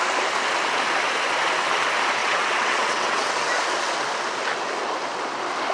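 Steady rushing of running water: an even hiss with no breaks, dipping slightly a little past the middle.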